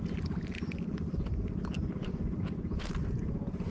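A small engine running steadily, with light clicks and scrapes from hands working bait onto a fishing hook.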